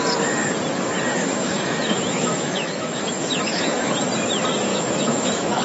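Steady high-pitched insect trilling, like crickets, with many short bird chirps scattered through it over a soft outdoor background hiss.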